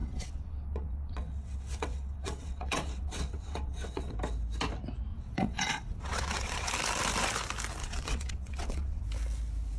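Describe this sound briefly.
A stainless-steel scouring pad being pushed and twisted into a motorcycle's chrome exhaust tip as a makeshift baffle: crinkly metal-on-metal rubbing and scraping.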